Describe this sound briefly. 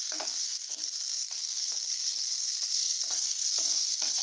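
Nendran banana slices sizzling in hot ghee in a non-stick frying pan, a steady high hiss. A spatula scrapes and knocks against the pan now and then as the slices are turned.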